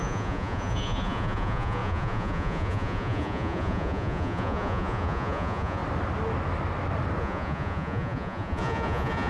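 Steady city street traffic noise from passing cars. A pitched sound comes in about a second before the end.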